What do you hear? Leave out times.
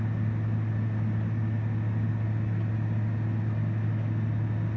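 Vögele Super 1900-1 asphalt paver's diesel engine running steadily, a loud even drone with a strong low hum that holds unchanged.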